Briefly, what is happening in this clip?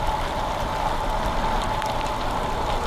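Road bike riding on a wet road.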